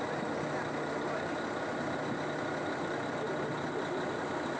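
Truck-mounted concrete boom pump running steadily, its diesel engine driving the pump.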